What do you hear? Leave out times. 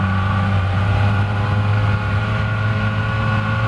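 Caterham Seven race car's engine heard from the open cockpit under full acceleration.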